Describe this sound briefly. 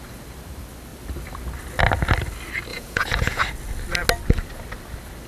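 Hollow wooden knocks and clunks on a wooden canoe's hull.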